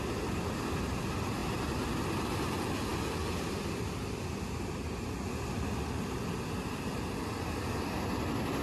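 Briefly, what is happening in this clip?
Heavy surf on a sandy beach: a continuous wash of breaking waves and foaming whitewater.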